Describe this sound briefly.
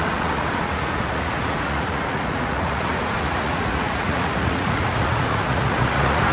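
Steady rush of road traffic and wind over the microphone of a cyclist riding alongside moving cars.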